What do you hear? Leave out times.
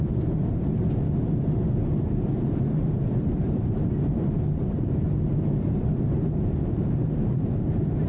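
Steady low rumble inside a Boeing 787 airliner cabin, the engines and air conditioning running without change.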